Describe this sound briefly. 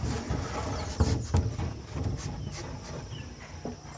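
Irregular knocks, bumps and scraping of hard objects being handled and moved.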